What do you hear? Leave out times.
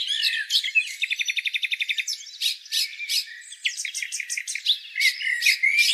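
Songbirds singing: a busy run of chirps and fast trills of rapidly repeated notes, at times two songs at different pitches at once. The sound is thin, with no low end at all.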